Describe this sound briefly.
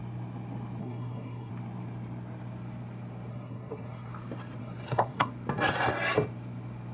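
Steady low hum of reef aquarium equipment.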